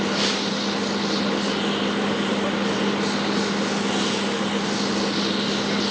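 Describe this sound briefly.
Steady engine drone with a constant hum, mixed with a broad hiss from the burning truck and the hose stream spraying onto it.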